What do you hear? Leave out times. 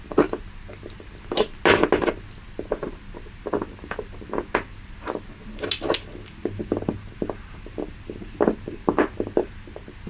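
A schnauzer gnawing a deer antler chew held between her front paws: irregular clicks and scrapes of teeth on hard antler, with a few louder knocks.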